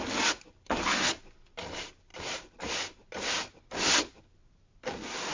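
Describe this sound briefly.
Broom sweeping: repeated brushing strokes with short gaps between them.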